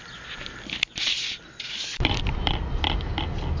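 A click and a few short scraping, rustling noises. About two seconds in, it cuts abruptly to the steady low rumble of road and engine noise heard inside a moving car.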